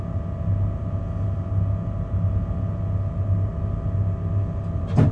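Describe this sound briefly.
Cab of a class 186 TRAXX electric locomotive standing at a signal.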